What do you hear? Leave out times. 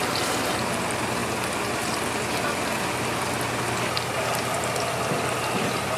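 Battered apple-jam sandwiches deep-frying in a large wok of hot oil, a steady sizzle and bubbling.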